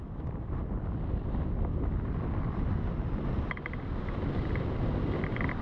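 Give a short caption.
Strong wind buffeting the microphone.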